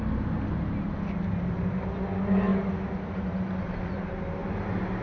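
A moving car's engine and tyres running steadily, a low hum with a held tone.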